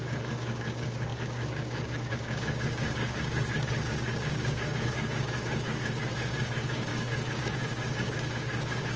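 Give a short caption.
Atlas TH54 lathe running, its chuck turning a cutter that mills a groove in a shaft clamped in a vertical milling attachment: a steady machine hum.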